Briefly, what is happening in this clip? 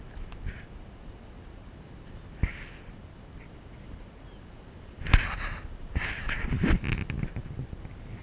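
Irregular footsteps and knocks on weathered wooden deck boards, with grass and brush rustling past.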